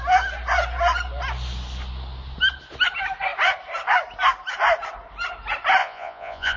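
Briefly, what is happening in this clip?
Dogs barking and yipping over and over, in runs of short, high barks.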